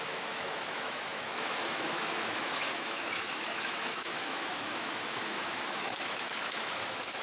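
A steady hiss runs underneath, with scattered light metal clinks and knocks from about two and a half seconds in as a wire strainer on a long wooden handle is worked in a steaming stockpot of pork offal.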